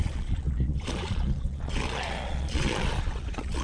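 Strong wind buffeting the microphone in an uneven low rumble, with a stretch of rustling noise through the middle.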